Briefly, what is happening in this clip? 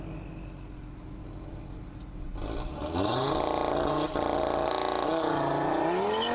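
Modified BMW M3 F80's twin-turbo straight-six through a Milltek exhaust, revving and accelerating hard, its pitch climbing and dropping several times as it is revved and shifted.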